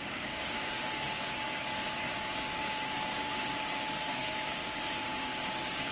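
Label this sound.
car wash dryer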